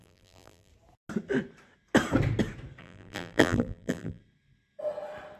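A person coughing in a short fit of several harsh coughs, followed by a brief voice sound near the end.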